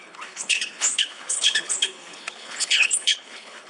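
Macaques giving a quick series of short, high-pitched squeaks and shrieks, about a dozen over three seconds.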